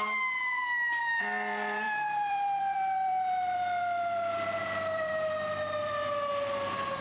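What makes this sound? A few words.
siren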